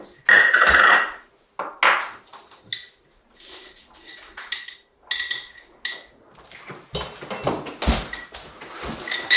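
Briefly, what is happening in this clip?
Dishes and cutlery clinking and clattering on a kitchen counter: a string of separate clinks and knocks, several with a short ring.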